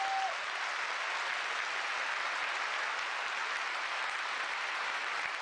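Large audience in a big hall applauding, steady and loud clapping throughout.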